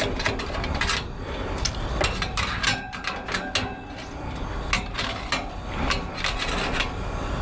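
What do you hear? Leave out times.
Irregular clicks, knocks and light clatter of cooking gear being handled at a smoker, over a steady low rumble.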